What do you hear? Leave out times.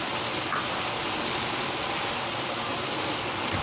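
Sunflower-seed cookies frying in avocado oil in a skillet: a soft, steady sizzle.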